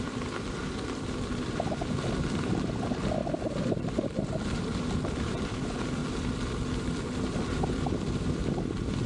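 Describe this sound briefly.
Wind buffeting the microphone on a moving electric unicycle, with a steady whine from the Veteran Sherman S's hub motor running underneath.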